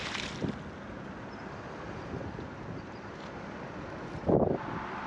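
Wind buffeting the microphone over a steady outdoor rumble, with a short, loud, low bump near the end.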